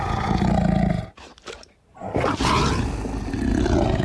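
Recorded tiger roar played by the Google 3D animal tiger through a phone speaker, twice, with a short pause between.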